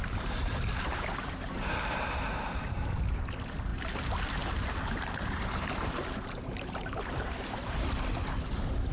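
Wind buffeting the microphone, with small waves lapping at the water's edge.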